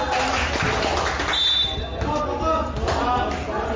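Spectators talking and calling out around a basketball being bounced on a concrete court, with sharp thuds of the ball. A short high squeak about one and a half seconds in.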